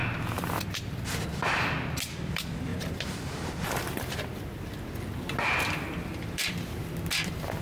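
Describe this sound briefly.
Sharp clicks and knocks from a folding metal camp table being assembled: the frame legs and perforated metal top panels clack against each other, with short rustles between the knocks.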